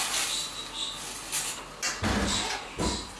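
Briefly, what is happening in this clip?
Plastic packaging rustling and crinkling in short bursts as a telescope's upper tube assembly is lifted out of its wrapping.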